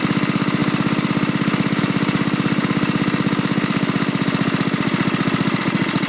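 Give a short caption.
Old 5 hp Tecumseh single-cylinder snowblower engine running at idle on its first test run, an even rapid firing beat through its short exhaust pipe.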